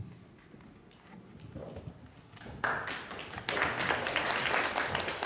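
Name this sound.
applause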